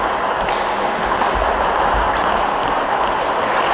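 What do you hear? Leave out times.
Table tennis balls clicking in a quick, irregular patter: a Tibhar Robo Pro Junior ball robot feeding balls that bounce on the table and are struck back with a bat.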